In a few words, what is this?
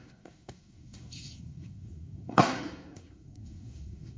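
cricket bat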